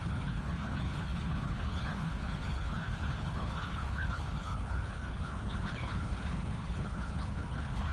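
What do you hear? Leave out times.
A flock of geese honking, many overlapping calls without a break, over a steady low rumble.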